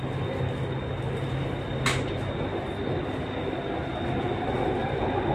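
Underground metro train running, heard from inside the carriage as it pulls away from the platform: a steady rumble and hiss with a thin high tone over it. A brief sharp sound comes about two seconds in, and from about two-thirds of the way through a faint rising whine sets in as the train gathers speed and the noise grows a little louder.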